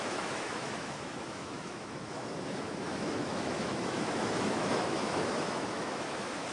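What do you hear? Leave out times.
Ocean surf.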